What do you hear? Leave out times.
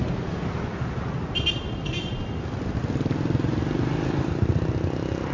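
A small Kia hatchback's engine running at low speed as the car drives up and pulls to a stop.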